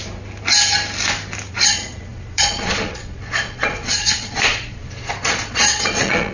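Metal serving lifter scraping and prying between a crusty loaf and the wall of a stoneware baker, in irregular short scrapes, to free bread stuck fast because it rose so much.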